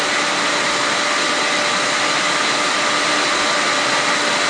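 Steady background hiss of the room and recording, with a few faint steady hum tones and no separate events.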